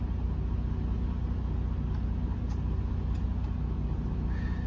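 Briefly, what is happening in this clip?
Semi-truck's diesel engine idling, heard from inside the cab as a steady low hum, with a few faint clicks from a GPS suction-cup mount being handled.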